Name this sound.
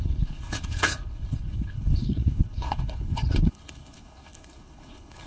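pouring water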